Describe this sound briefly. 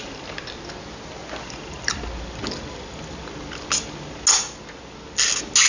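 Close-miked eating sounds: chewing and wet mouth smacks.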